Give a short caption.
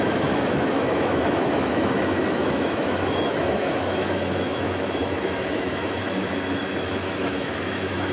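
Empty ethanol tank cars of a long freight train rolling past, their wheels clicking over the rail joints in a steady run, with a low hum underneath.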